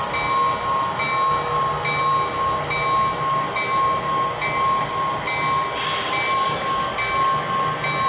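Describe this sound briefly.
Soundtraxx Tsunami 2 sound decoder playing a diesel locomotive engine sound through the small speaker of an HO-scale brass Santa Fe FT A-B set as it runs, steady with a regular pulse and several held tones.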